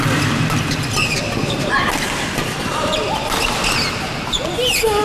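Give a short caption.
Badminton rally.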